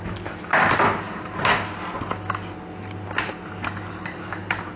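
Handling noise: two loud knocks, about a second in and again just after, then scattered light clicks and taps as things are moved and set down.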